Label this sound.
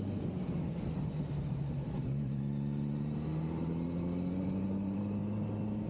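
motorcycle engine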